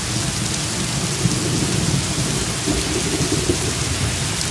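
Rain-and-thunder ambience: a steady hiss of rain with a low rumble of thunder underneath.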